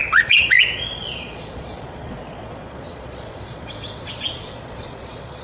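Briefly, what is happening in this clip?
Olive-winged bulbul singing.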